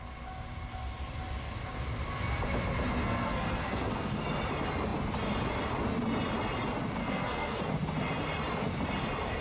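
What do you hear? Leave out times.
Level-crossing warning bell ringing in a steady repeating pulse as a freight train approaches.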